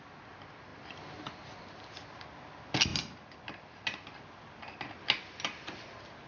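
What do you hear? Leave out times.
Scattered sharp metal clicks and clinks of open-end wrenches working an exhaust valve tappet's adjusting screw and locknut on an Onan B43G engine, turning it to open up the valve clearance.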